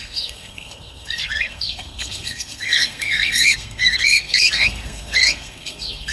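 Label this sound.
birds and camel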